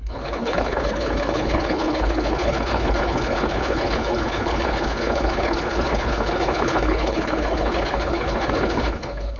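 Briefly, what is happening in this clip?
Singer Patchwork electric sewing machine stitching through layered paper.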